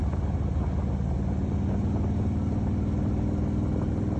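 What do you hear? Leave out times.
Motorcycle engine running at riding speed, mixed with wind rush over the microphone. The engine note rises and falls as the throttle changes.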